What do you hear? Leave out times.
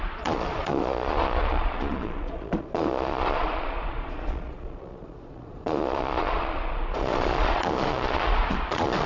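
Handgun shots in an indoor shooting range: about eleven sharp bangs at uneven intervals, some in quick pairs, each with a long echoing decay off the range walls.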